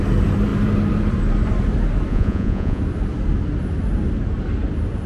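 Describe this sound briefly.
City road traffic running past, a steady wash of engines and tyres.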